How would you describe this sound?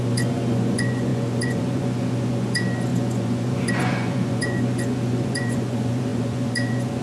Sound effects > Other mechanisms, engines, machines
Lights Flickering and Distant Machinery
Lights flickering in hallway with distant thuds and machinery Sound is my own, recorded on an iPhone 12